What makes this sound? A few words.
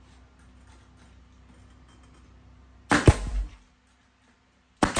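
nail gun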